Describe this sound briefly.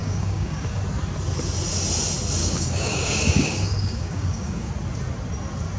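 Outdoor ambience.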